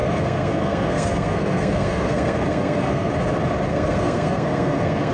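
Steady, even background noise with a low rumble, without breaks or distinct strokes.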